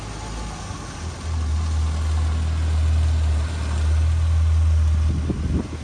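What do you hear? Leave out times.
A car engine revving.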